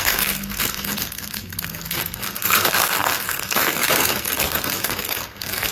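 Plastic packaging crinkling and crackling as small clear bags of diamond-painting drills are handled, with irregular crackles throughout that are busiest around the middle.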